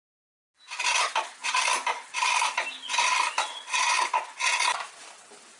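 Large fabric scissors cutting through denim, about eight crisp snips in a steady run that stops about four and a half seconds in.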